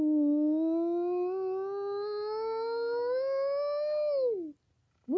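A child's voice singing one long held note that slowly rises in pitch for about five seconds, then falls away. A short swooping vocal glide follows near the end.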